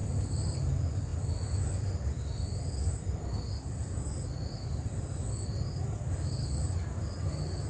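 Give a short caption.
Insects calling steadily.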